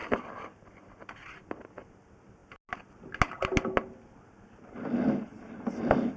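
Handling noise of a drain inspection camera's push rod being drawn back: scraping and rustling, with a quick run of sharp clicks about three and a half seconds in.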